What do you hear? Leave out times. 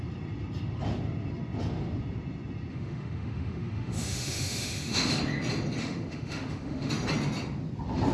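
Freight train of covered hopper wagons rolling steadily past, with the deep rumble of wheels on rail and a few sharp clacks at rail joints.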